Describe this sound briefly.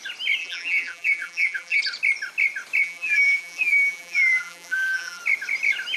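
Campo troupial (corrupião) singing loud runs of rapidly repeated whistled notes in two long series.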